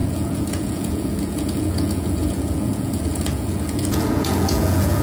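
Beef sizzling on a charcoal grill with occasional small crackles, over a steady low hum.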